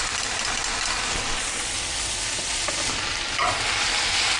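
Onion rings sizzling steadily in clarified butter in a cast-iron pan, with the heat just turned down. Metal tongs turn the onions, giving occasional clicks and scrapes against the pan.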